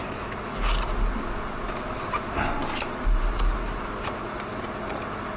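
Tarot cards being handled and moved on a cloth-covered table: light scrapes and clicks of card against card, with two dull bumps about a half and three seconds in, then quieter near the end.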